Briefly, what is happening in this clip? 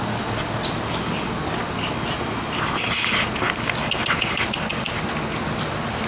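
Puppies squeaking.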